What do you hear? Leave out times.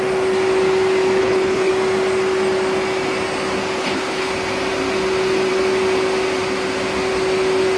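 A vacuum-type electric machine running steadily: a single constant hum over a rush of air, swelling a little now and then.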